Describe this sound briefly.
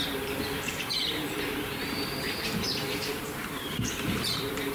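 White-throated laughingthrushes calling in a flock: many short, high chirps and brief whistled notes, scattered and overlapping, over a faint steady low hum. One soft knock sounds late on.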